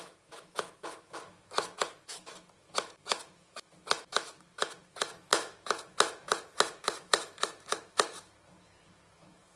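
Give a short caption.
Kitchen knife slicing a peeled potato into thin strips on a wooden cutting board.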